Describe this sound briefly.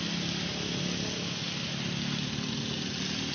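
A motor vehicle's engine running.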